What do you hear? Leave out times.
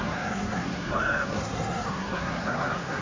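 A flock of birds calling together: a dense chorus of short, overlapping rising-and-falling calls, with a few thin high chirps now and then.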